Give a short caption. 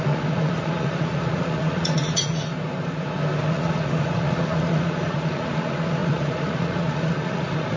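Frying pan of chicken and peppers in tomato sauce simmering on the stovetop: a steady low hum with faint bubbling.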